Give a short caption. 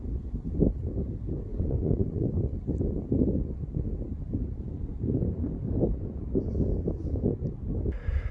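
Wind on the microphone: an uneven low rumble that swells and drops in gusts.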